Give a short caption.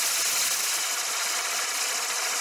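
Firework wheels spinning and throwing sparks.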